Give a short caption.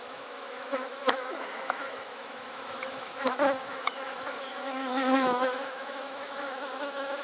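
A mass of honeybees buzzing steadily around an opened hive.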